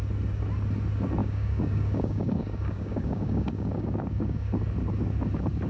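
Wind buffeting the phone's microphone on the deck of a moving ferry, over a steady low drone from the ferry's engines.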